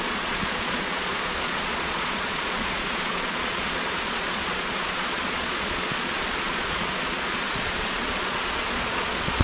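Steady rushing hiss of a mountain stream and its waterfall, even and unbroken, with a soft knock near the end.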